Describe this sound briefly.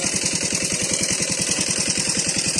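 A small engine running steadily at idle-like speed, with a rapid, even beat.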